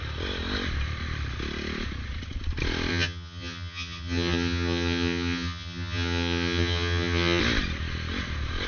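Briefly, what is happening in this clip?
Dirt bike engine on a trail ride, revving up and down as the throttle is worked, with the bike clattering over bumps and a few sharp knocks.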